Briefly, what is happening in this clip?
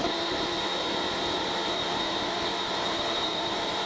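Toolcy electric pressure washer running continuously with a 3.0 orifice nozzle, its motor and pump giving a steady hum and high whine over the hiss of the water spray. It runs at an even level without pulsing.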